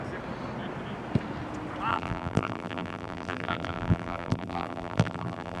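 Soccer ball being kicked during play: about five short thuds spread over a few seconds, with faint distant shouts from players.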